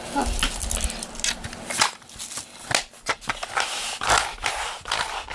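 Sharp plastic clicks and snaps from handling a manual pet-hair roller brush with its hair compartment open, several over a few seconds, the two loudest about two and three seconds in.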